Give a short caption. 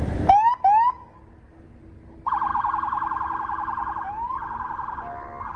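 Emergency-vehicle siren.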